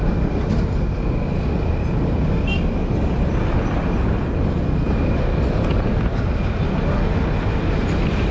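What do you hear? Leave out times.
Riding noise from a Vespa scooter moving through town traffic: a steady rush of wind and engine on the camera microphone.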